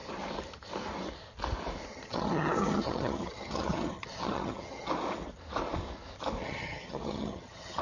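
A camel being hand-milked: jets of milk squirting into a stainless steel bowl of frothy milk, one squirt after another. About two and a half seconds in there is a louder, fuller low sound.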